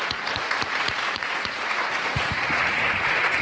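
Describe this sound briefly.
Audience applauding.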